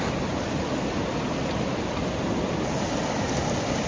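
Steady rush of flowing water, loud and even, with a low rumble underneath.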